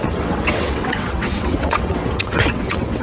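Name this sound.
eating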